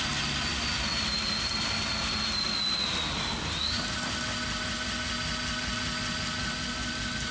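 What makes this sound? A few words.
core drill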